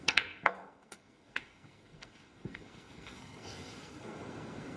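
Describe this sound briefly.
Snooker balls clicking on a match table.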